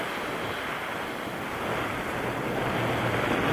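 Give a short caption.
Airflow buffeting a camera microphone in paraglider flight: a steady rushing rumble and hiss that swells louder and eases off several times.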